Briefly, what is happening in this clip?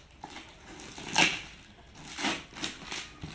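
Packing tape on a cardboard box being slit with a box cutter and pulled away, and the cardboard flaps pulled open.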